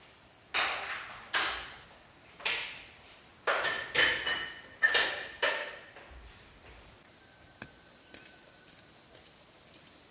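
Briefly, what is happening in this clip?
Handheld power tools clattering and knocking on a tiled floor as they are handled and gathered up.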